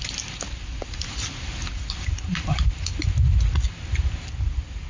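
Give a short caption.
People eating rice and chicken curry with their bare hands from a banana leaf: small wet clicks of fingers mixing and squishing the food, and chewing.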